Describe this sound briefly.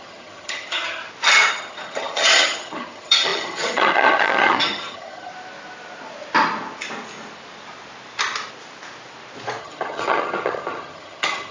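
Bicycle parts and hand tools being fitted together: a string of separate metal clinks, clicks and knocks, some with a short ring, with quiet gaps between them. An adjustable wrench on the headset and a front-wheel quick-release skewer are among them.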